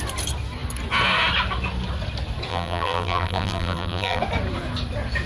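Flock of free-range chickens clucking as they feed, over a steady low rumble, with one louder, harsher burst about half a second in.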